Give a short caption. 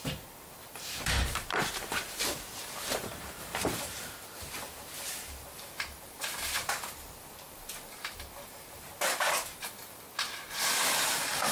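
Scattered knocks and clicks of objects being handled on a workbench.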